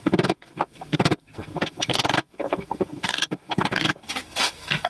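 About a dozen short knocks at uneven intervals: a mallet striking a jointer's steel cutter-head assembly to free a pulley stuck on its shaft.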